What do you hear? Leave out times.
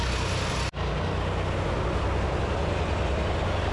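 Sawmill machinery running.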